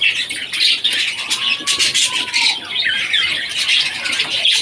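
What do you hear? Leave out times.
Many small cage birds chirping and chattering in a dense, continuous stream of short high calls, in an aviary.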